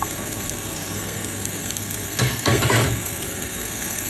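Chopped cabbage, capsicum and chicken sizzling in oil in a frying pan as diced carrots are added, a steady hiss with one louder stretch of rustling and clatter about two and a half seconds in.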